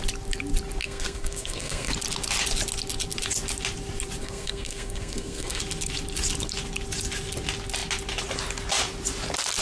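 Soft crinkling and small tapping clicks of a plastic-wrapped candy tube handled close to the microphone, with a louder rustle near the end. A faint steady hum sits underneath.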